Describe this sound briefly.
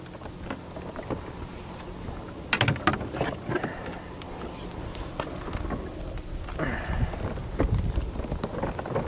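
A motorboat running past a kayak: a steady low engine hum.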